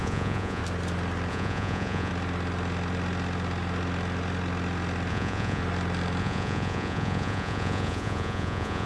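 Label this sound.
lawn mower engine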